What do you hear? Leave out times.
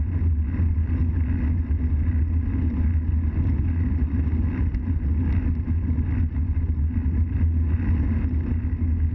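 Wind buffeting the microphone of a camera on a moving bicycle: a loud, steady low rumble with an even hiss over it, unbroken throughout.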